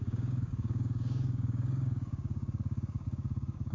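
Honda ATV engine running at low speed as the four-wheeler creeps forward, a steady chugging. About two seconds in it eases back to a softer, more distinct putter near idle.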